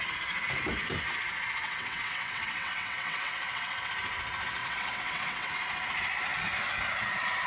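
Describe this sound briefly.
Small electric motor of a model railway locomotive running with a steady whine and wheel noise on the track.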